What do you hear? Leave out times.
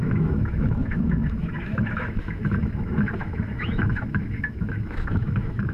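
Steady rush of wind and water as a Hobie Tiger Formula 18 catamaran sails, its hulls washing through the chop.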